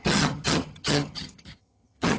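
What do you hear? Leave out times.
Cordless DeWalt drill/driver driving Tapcon screws with fender washers through sheet-metal siding to fasten a steel strut channel. It runs mostly in short trigger bursts in quick series.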